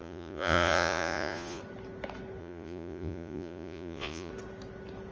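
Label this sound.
breathing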